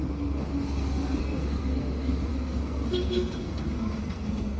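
Alstom Citadis X05 light rail tram passing close by, a steady low rumble with a pitched electric hum that drifts up and down. A short higher-pitched tone sounds about three seconds in.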